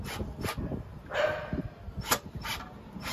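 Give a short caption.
A small sign plaque being handled and pressed against a wall: rubbing and scraping.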